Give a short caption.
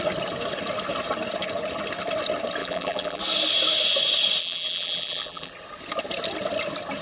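Scuba diver breathing through a regulator underwater.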